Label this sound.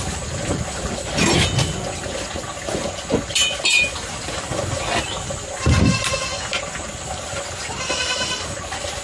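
chopping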